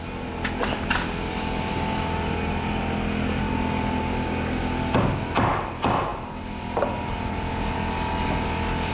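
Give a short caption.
Nails being driven into wooden wall blocking with a nail gun and a hammer: about a dozen sharp shots, many in quick pairs, as each block is toenailed to the studs.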